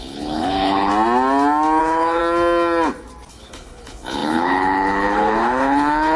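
A cow mooing twice, two long moos of about three seconds each, the pitch climbing slightly through each and dropping off at the end.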